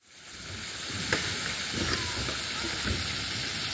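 Park fountain spray splashing steadily into its stone basin as a continuous hiss, fading in over the first second after a brief silence, with a few soft low bumps.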